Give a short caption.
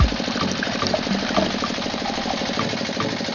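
A small motor in a miniature engine model is running with a fast, steady rattle, belt-driving a toy grinder. Liquid trickles from the grinder's chute into a plastic cup.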